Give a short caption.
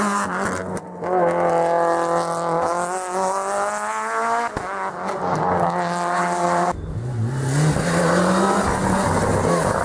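Rally cars driven flat out one after another through bends, engines revving hard.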